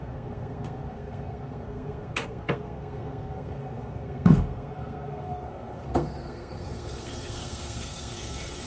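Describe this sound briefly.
Stainless-steel toilet in a Metro-North M3 railcar restroom being flushed.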